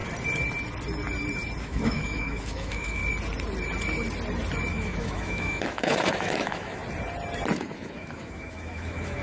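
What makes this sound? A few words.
cracks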